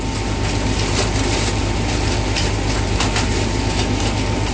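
A steady low mechanical hum with a thin steady whine over it, and light crinkling of a plastic bag being unwrapped from a new pond pump, with a few small clicks.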